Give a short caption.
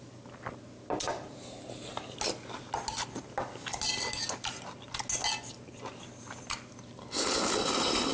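Close-up eating sounds: metal chopsticks clicking and scraping against a stainless steel bowl, with slurping of cold squid mulhoe broth drunk straight from the bowl and some chewing.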